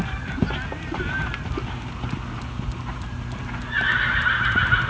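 A horse whinnying, one quavering call of about a second starting about four seconds in, over the soft thuds of hooves cantering on sand.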